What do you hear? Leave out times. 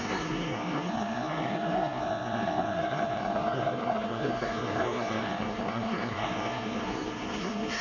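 Keikyu 600 series electric train running into the station, wheels and motors rumbling steadily as its cars pass.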